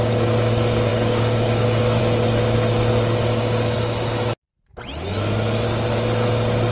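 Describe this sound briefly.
Vacuum cleaner running steadily, a low motor hum under a high whine.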